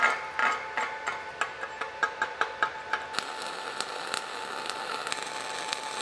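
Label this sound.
welding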